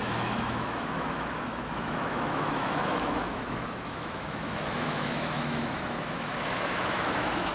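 Road traffic passing, a broad tyre-and-engine rush that swells twice, with a sharp click near the end.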